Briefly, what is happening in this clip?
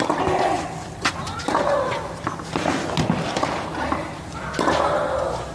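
Tennis rally on a clay court.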